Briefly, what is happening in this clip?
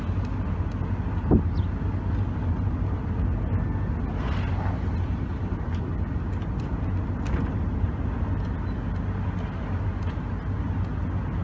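Steady low rumble of wind buffeting a phone's microphone outdoors.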